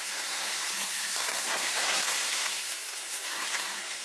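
Footsteps crunching and scuffing on packed snow, an irregular crackle that swells about two seconds in.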